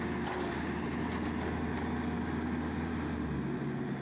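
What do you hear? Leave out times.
Mini excavator's diesel engine running steadily.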